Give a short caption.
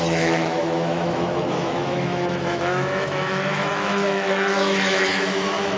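Banger racing cars' engines running hard as they race round a dirt oval, the engine note rising and falling as the drivers accelerate.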